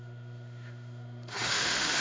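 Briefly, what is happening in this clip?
ROYAL industrial sewing machine doing free-motion embroidery. Its motor hums steadily.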